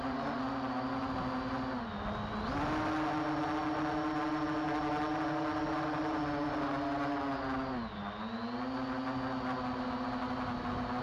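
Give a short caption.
MJX Bugs GPS quadcopter's motors and propellers in flight, a loud steady whine with several stacked tones over a rushing noise.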